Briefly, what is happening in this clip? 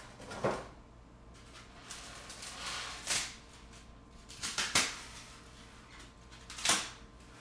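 Foam-board sheets being handled on a benchtop CNC bed.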